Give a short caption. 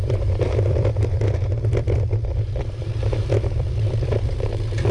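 Road bicycle rolling over cobblestone paving: a loud, steady rumble with constant rattling and clatter from the bike.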